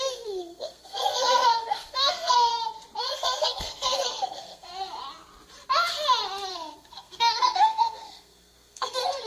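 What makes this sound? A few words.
toddler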